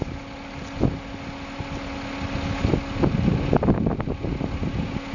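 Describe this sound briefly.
A self-propelled swather's engine idling steadily.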